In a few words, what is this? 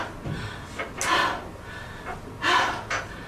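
breathing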